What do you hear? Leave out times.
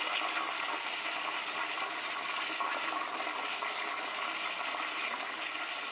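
Crane commercial toilet with a flushometer valve flushing.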